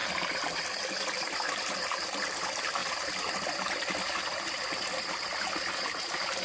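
Small stream of water running steadily over rocks, with splashing as someone washes their hands, feet and face in it.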